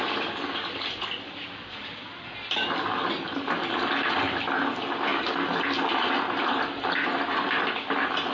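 Water poured from a steel vessel into a plastic basin of jackfruit seeds for about three seconds, then a hand swishing and rubbing the seeds around in the water, splashing as they are washed.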